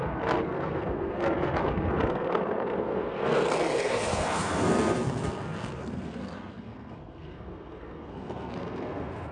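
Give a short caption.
Eurofighter Typhoon's twin turbofan engines heard from the ground as the jet flies display passes.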